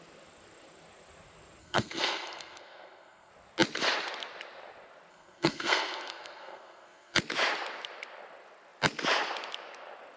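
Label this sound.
revolver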